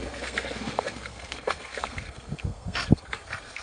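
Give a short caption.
Water splashing and sloshing in a plastic paddling pool as a dog paws and steps about in it.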